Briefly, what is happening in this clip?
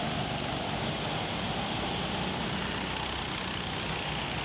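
Go-kart engines running on an indoor track, a continuous drone with the pitch of single engines rising and falling as the karts speed up and slow down.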